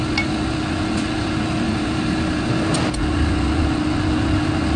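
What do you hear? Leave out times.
Steady motor hum holding one even tone, with a few light metal clicks from the tap wrench and hand tools working on the aluminium engine case.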